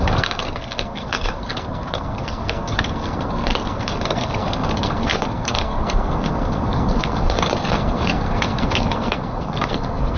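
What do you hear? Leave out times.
Several raccoons chewing and crunching scattered bits of food, a dense run of irregular crunches and clicks over a steady low background rumble.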